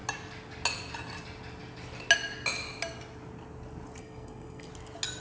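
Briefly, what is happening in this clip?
Metal spoons clinking against ceramic soup bowls and plates during a meal: a dozen or so irregular, sharp clinks, each with a short ring, over a faint steady hum.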